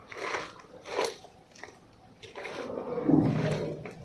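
Crisp chopped lettuce, cucumber and spring onion crunching and rustling as a gloved hand tosses the salad on a plate: two short bursts, then a longer, louder stretch near the end.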